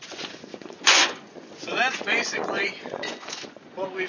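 A single short, sharp bang about a second in, followed by a man's voice.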